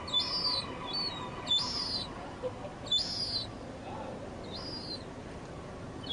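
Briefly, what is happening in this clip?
Juvenile herring gulls begging.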